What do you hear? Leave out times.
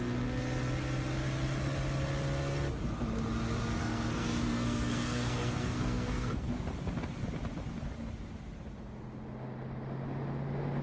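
Tuned street cars at full throttle: engine revs climbing through the gears, each quick upshift dropping the pitch, with wind and road noise building at speed.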